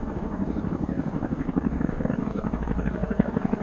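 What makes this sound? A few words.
car interior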